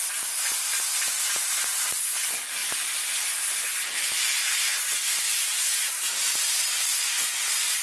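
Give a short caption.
Fiber laser cutting head cutting sheet steel: a steady, loud hiss of assist gas jetting from the nozzle, with a couple of brief dips as the head moves between cuts.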